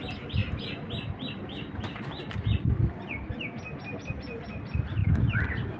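A bird chirping in a rapid run of short, downward-sliding notes, about three a second, with a brief change of pattern partway through. A few low knocks come near the end.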